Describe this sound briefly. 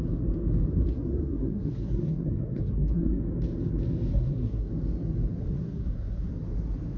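Steady low rumble of road and engine noise heard inside a moving car's cabin.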